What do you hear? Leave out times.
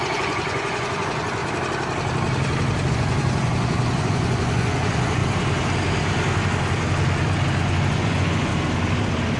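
Cast-iron Kohler K-series garden tractor engines idling steadily.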